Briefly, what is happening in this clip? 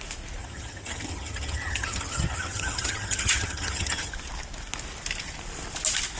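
Leafy tree branches rustling and twigs snapping as they are hooked and pulled down with a long stick, with goats browsing among them. There are a few short sharp cracks.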